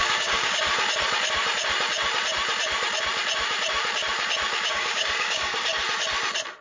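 Starter cranking the 1998 Honda TRX300EX's single-cylinder engine with a compression gauge in the spark plug hole: a steady whir with an even, rapid beat of compression pulses, cutting off suddenly near the end. The gauge reads just over 40 psi, a sign of low compression.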